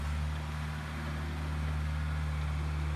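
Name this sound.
backhoe loader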